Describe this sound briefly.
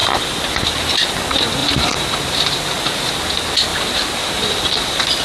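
Scattered light clicks and knocks, a handful of them irregularly spaced, over a faint steady high-pitched whine.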